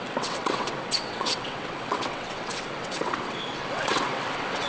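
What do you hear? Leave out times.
Tennis rally on a hard court, opening with a serve: sharp pops of racket strings striking the ball.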